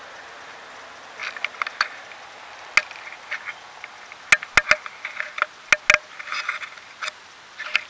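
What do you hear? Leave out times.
Footsteps crunching on dry ground come near, with scattered sharp clicks.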